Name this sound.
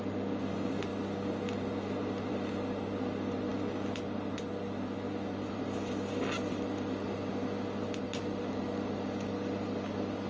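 TIG welder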